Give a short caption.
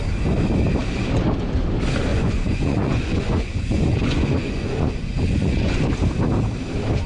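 Mountain bike descending a dirt trail: wind buffeting the camera microphone over the rumble of the tyres on dirt, with the bike rattling and knocking over bumps throughout.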